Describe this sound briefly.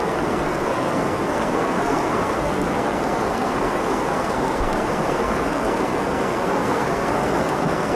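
Shallow rocky river running over stones and around boulders: a steady rushing, babbling flow of water.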